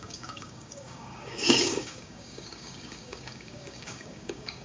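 A short slurp of soup broth, about two seconds in, followed by a few faint clicks.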